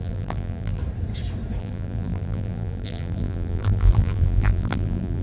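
Wood fire burning in a barbecue smoker's firebox, giving off a few sharp pops and crackles over a low rumble that swells about three and a half seconds in.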